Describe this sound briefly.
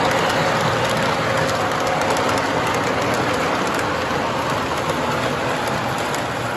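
Model train running on its track: a steady rolling rumble of the wheels on the rails.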